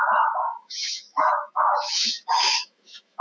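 An animal calling, about six short calls in quick succession.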